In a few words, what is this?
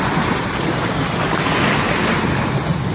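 lake waves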